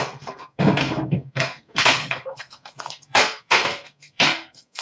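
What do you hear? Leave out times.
Metal Upper Deck Premier hockey card tin being opened and handled.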